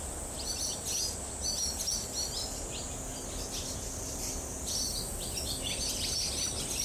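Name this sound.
swallow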